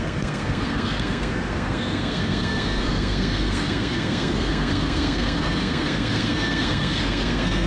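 Street ambience: a steady low city hum, with birds chirping from about one and a half seconds in.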